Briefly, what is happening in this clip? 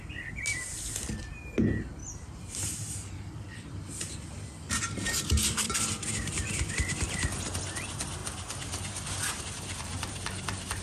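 Flour being sifted through a round wooden-rimmed sieve into an enamel basin.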